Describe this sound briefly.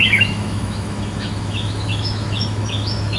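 Red-whiskered bulbuls calling in the tree canopy: short chirps and whistles scattered throughout, with a brief rustling burst late on.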